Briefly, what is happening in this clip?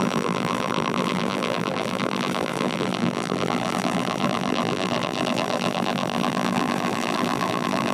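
Heavy diesel earthmoving machinery at work, a large excavator loading articulated dump trucks: engines running continuously under load, their pitch rising and falling as the machines work.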